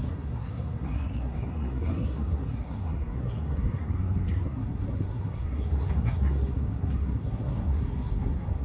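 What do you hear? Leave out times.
Muscovy ducklings peeping: many short, high chirps, often in quick runs, over a steady low rumble.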